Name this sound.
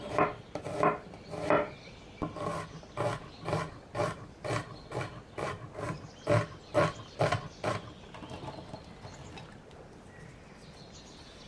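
knife chopping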